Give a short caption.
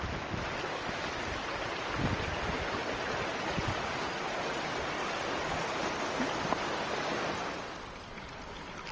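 Small mountain stream rushing steadily over rocks and riffles.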